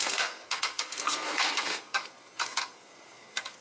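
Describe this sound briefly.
Screwdriver working a screw out of the receiver's sheet-metal chassis.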